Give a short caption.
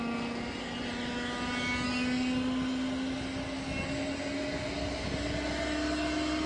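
Boeing 737 cargo jet's turbine whine rising slowly and steadily in pitch as the aircraft starts powering up.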